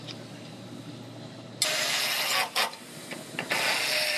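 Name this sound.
cordless ratchet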